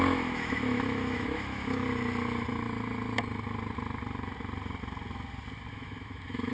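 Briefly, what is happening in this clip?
ATV engine running under changing throttle, heard from the rider's helmet.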